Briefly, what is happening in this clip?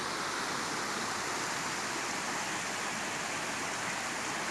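Steady rush of river rapids.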